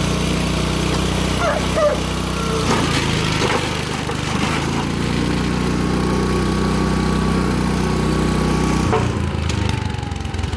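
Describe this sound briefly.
Garden tractor's small gasoline engine running steadily.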